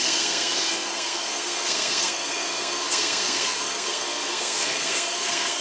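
Hoover Elite upright vacuum's direct-air motor running steadily in tool mode, drawing air through the hose. Short rushes of air come now and then.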